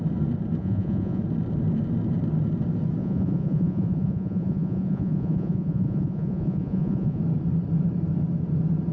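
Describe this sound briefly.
Steady low rumble of a Boeing 747-8's passenger cabin in cruise flight, a mix of airflow and engine noise.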